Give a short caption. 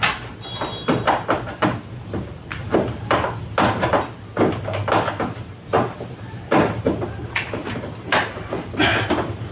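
Irregular clicks, knocks and rattles of plastic parts as the casing of a Carrier split-type air conditioner's indoor unit is handled and taken apart by hand.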